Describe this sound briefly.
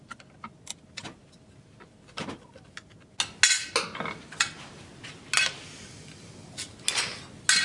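Metal tools and small metal parts clicking and clinking on a workbench while an old web guide actuator is taken apart with a screwdriver.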